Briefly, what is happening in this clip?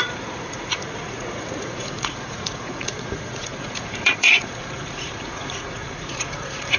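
Small knife cutting pickled gherkins held in the hand: faint, sparse cuts with a few scattered sharp clicks.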